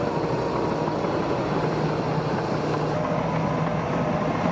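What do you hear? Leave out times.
Caterpillar D8K crawler dozers' diesel engines running steadily under load, towing 463G scrapers through topsoil, with a strong constant engine note.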